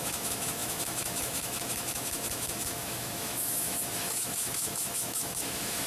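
Fine-mesh metal sieve being shaken to sift cake flour and cocoa powder into a glass bowl: a fast, even run of light ticks, about five a second. The ticks grow louder past halfway and stop shortly before the end.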